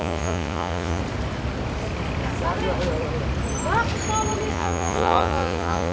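Busy street ambience: several voices talking indistinctly over a steady low rumble of traffic.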